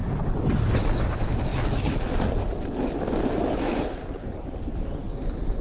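Loud wind rumble buffeting an action camera's microphone as the rider slides downhill at speed, mixed with the hiss of edges scraping over packed, groomed snow.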